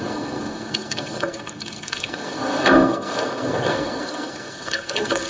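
A bottle brush on a twisted-wire handle scrubbing soot out of the rusty heat-exchanger passages of a gas unit heater: a scratchy scraping with scattered small clicks, and one louder knock about two and a half seconds in.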